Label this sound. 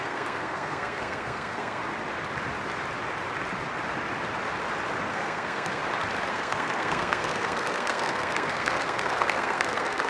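applause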